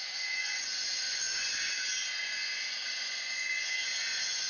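Homemade copying machine's circular saw cutting a wooden propeller blank as its carriage follows a template, its electric motor running. A steady high whine and hiss of sawing with no breaks.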